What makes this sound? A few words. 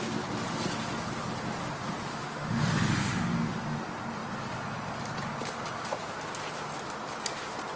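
pickup truck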